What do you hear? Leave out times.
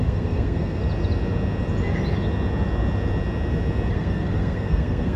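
Electric multiple-unit train standing at the platform with its doors closed: a steady hum and rumble with several faint, steady high-pitched whining tones over it.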